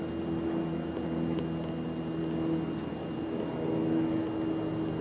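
Steady low hum and hiss of an old television soundtrack, its low tones shifting slightly in pitch now and then, with a couple of faint ticks.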